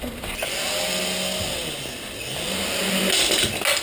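Small toy RC helicopter's electric rotor motor whining, its pitch drifting up and down as the throttle changes, then two sharp knocks near the end as it crashes into something. The impact sounded bad.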